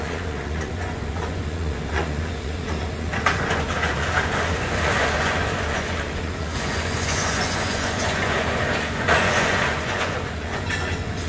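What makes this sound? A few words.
excavator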